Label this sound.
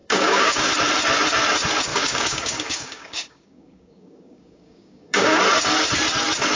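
lawn tractor engine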